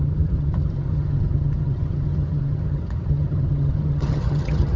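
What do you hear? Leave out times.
Cabin noise of a Suzuki Alto VXR 2021 cruising on a wet highway: the 660 cc three-cylinder engine drones steadily under a hiss of tyres on the wet road.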